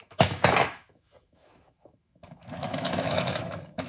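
Wooden toy pieces clatter loudly twice about half a second in, then, from about two and a half seconds in, a wooden toy train engine rattles steadily as it is pushed by hand along wooden track.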